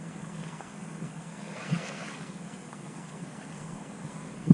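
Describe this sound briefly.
Outdoor shoreline ambience: small waves lapping on a pebble shore, with wind on the microphone.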